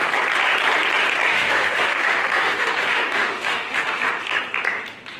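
Audience applauding, a dense patter of many hands clapping that thins to a few scattered claps and stops near the end.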